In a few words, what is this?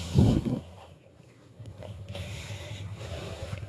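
breathing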